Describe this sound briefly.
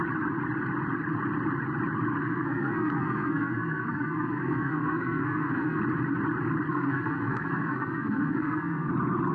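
Steady muffled rumble and hiss of a swimming pool heard underwater.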